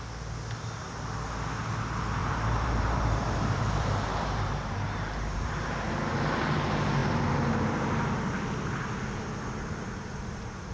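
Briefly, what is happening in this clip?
Road traffic going by.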